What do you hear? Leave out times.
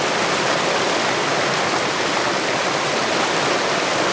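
Mountain creek water pouring over a boulder into a small chute, a steady rushing and splashing.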